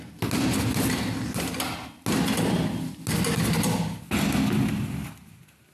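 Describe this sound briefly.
Boxing-glove punches landing.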